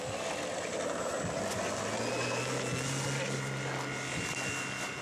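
Electric motor and propeller of a Great Planes 60-size Cub RC airplane, powered by an E-flite Power 60 brushless motor, whining on the takeoff run, its pitch rising a little about two seconds in.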